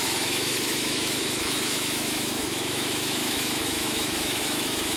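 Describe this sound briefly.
Riding lawn tractor's small gasoline engine, which the owner thinks is a Tecumseh, running steadily as the tractor is driven over grass.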